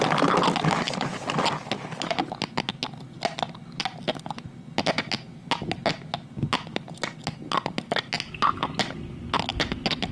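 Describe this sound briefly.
Foam of bubbles in mouthwash popping close up: a dense crackle that thins out into scattered sharp pops.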